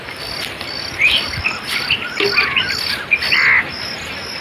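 Insects chirping in a steady high pulse, about two to three chirps a second, with birds giving short chirping calls through the middle. Two sharp clicks cut through, one about half a second in and one near halfway.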